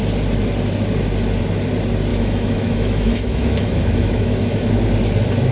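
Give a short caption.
Queensland Rail EMU electric train heard from inside the carriage as it pulls away.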